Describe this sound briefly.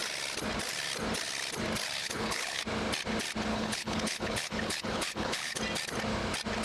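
Pneumatic impact wrench hammering in a rapid series of short bursts that come closer together, running the wheel nuts onto a truck wheel.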